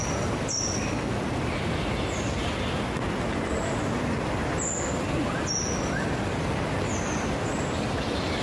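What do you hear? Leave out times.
A bird calling with short, high, thin notes, each falling slightly in pitch, repeated irregularly over a faint, steady outdoor hiss.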